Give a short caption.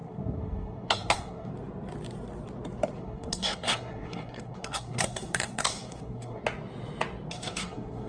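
Small metal tin of pipe tobacco being opened by hand.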